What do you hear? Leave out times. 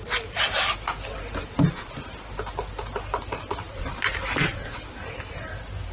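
Plastic craft items handled on a desk: an acrylic stamp block and a flip-top ink pad case.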